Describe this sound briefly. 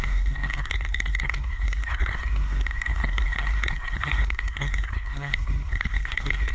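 Mountain bike riding fast down a bumpy dirt trail: wind buffeting the microphone as a steady low rumble, with the bike rattling and clicking over roots and ruts.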